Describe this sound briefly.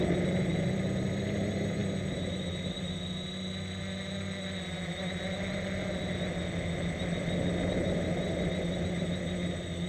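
Homebuilt Aeroquad quadcopter's electric motors and propellers whirring steadily, heard from a camera mounted on its frame. The pitch wavers up and down now and then as the motors change speed.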